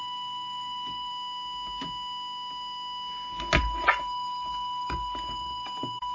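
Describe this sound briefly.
Audio test oscillator giving a single steady, high, whistle-like test tone, fed in to check a CB transmitter's FM deviation.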